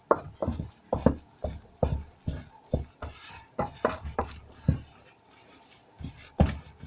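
Wooden spatula stirring and scraping a thick mashed-potato dough in a stainless steel bowl, knocking and rubbing against the bowl about two to three times a second. It goes quieter about four and a half seconds in, with one sharp knock near the end.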